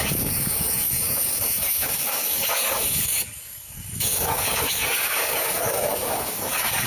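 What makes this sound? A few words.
spray gun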